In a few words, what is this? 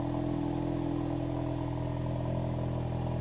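car engine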